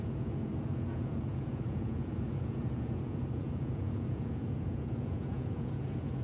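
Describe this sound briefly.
Steady drone of a minibus engine and tyre noise heard from inside the cabin while driving through a tunnel, with a low, even hum throughout.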